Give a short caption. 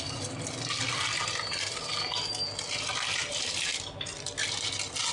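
Butter paper rustling and crinkling as it is handled and peeled around a freshly unmolded cake.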